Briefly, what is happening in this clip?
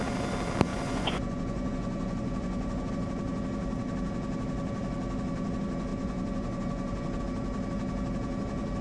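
Helicopter cabin noise: the steady drone of the turbine engine and rotors.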